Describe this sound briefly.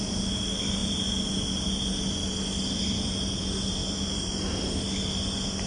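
Night chorus of crickets, a steady high-pitched shrill, over a low steady hum.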